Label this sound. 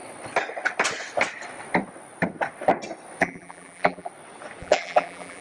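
shingles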